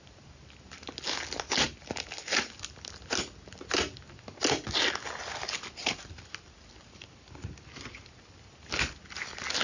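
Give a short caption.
Thick blue slime squeezed and kneaded by hands, with trapped air popping and crackling in sharp clicks. The clicks come in clusters.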